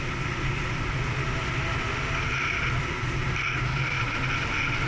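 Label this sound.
wind noise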